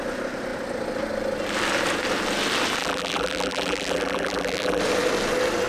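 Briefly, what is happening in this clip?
An engine-driven vehicle passing by.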